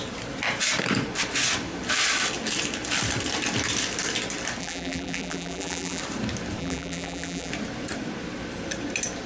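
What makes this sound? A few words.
drill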